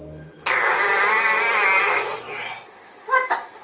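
A man's loud, wavering yell lasting about two seconds, followed by two short vocal sounds near the end.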